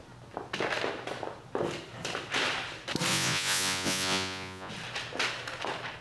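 Fingers and a wooden pencil tapping and drumming on a wooden desktop: a rapid, irregular run of sharp taps that comes thickest about halfway through.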